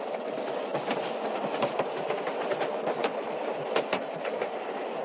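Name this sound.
steam locomotive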